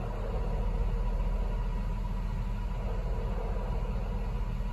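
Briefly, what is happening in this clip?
Heavy diesel machinery running steadily at idle.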